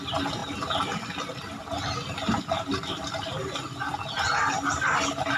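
Water trickling and splashing into a pond, uneven throughout, with louder splashes in the last second and a half.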